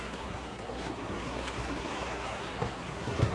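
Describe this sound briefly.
Boat under way at sea: a steady rush of wind on the microphone and moving water over a low rumble.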